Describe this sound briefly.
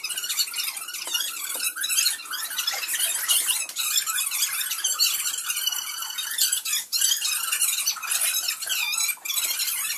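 A dense run of high-pitched squeaks and squeals with short sharp clicks, made by two performers crawling on a stage floor.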